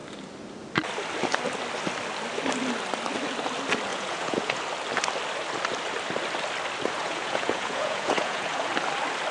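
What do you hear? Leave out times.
Shallow creek running over a gravel bed, a steady rush of water.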